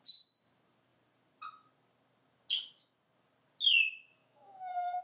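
African grey parrot whistling a string of five short calls: a sharp high whistle about half a second in, a faint chirp, then a rising whistle, a falling whistle, and a lower held note near the end.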